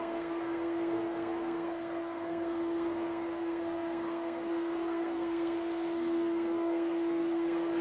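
A steady mechanical hum holding one constant mid pitch over a rushing hiss, unchanging throughout.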